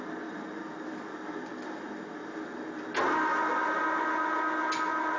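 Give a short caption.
A 1955 Meuser metal lathe running with a steady mechanical hum.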